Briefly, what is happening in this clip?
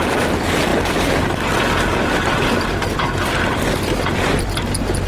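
Wind rushing over the microphone, with the cloth of a headsail flapping and rustling irregularly as it is lowered onto the foredeck of a sailboat under way.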